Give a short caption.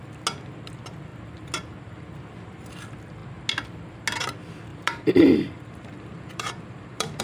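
Steel spoon stirring and scraping a thick chicken and bitter gourd masala in a pan, with irregular scrapes and clinks against the metal over a faint sizzle of the oil, which has separated from the masala.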